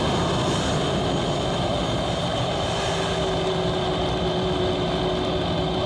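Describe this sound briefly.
Airbus A320's CFM56 jet engines running steadily with a high whine as the airliner moves along the runway.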